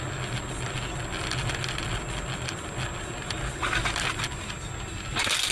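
Steady road noise inside a moving car picked up by a dashcam, then, about five and a half seconds in, one loud crash of a vehicle collision lasting about half a second.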